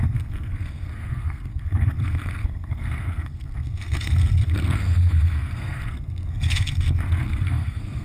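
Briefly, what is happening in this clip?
Wind buffeting the microphone of a pole-mounted action camera as a snowboard slides through fresh powder. A low, gusting rumble runs underneath, while the hiss of the board in the snow swells and fades with each turn.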